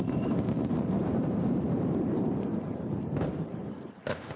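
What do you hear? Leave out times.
Aerial fireworks going off.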